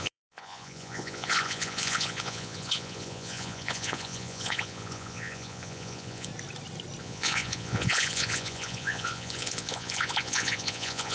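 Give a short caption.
Shallow water trickling and splashing, with many short, irregular splashes throughout.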